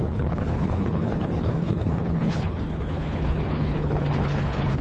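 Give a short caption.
Wind buffeting the microphone over a 2019 Suzuki GSX-R750's inline-four engine running at speed.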